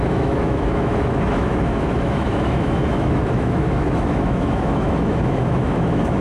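Steady running noise of an E5 series Shinkansen at speed, heard inside the passenger cabin: a loud, even rush that does not change.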